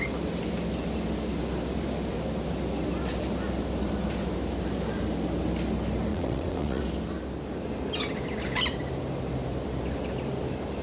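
Birds calling in a garden: a few short, high chirps, then two sharp calls about half a second apart a little past the middle, over a steady low background hum.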